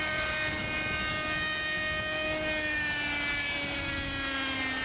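Radio-controlled model helicopter flying low over the water, its engine and rotor giving a steady, high-pitched whine. The pitch eases down a little in the second half.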